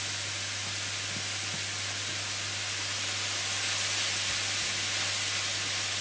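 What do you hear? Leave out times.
Freshly chopped wet green herbs hissing and steaming in a hot frying pan: a steady sizzle as the greens start to fry.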